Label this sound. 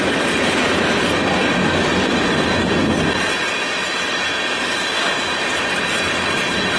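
freight train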